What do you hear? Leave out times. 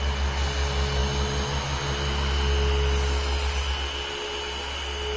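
Electric car polisher buffing compound into the clear coat of a carbon fiber hood, running with a steady whine and low hum.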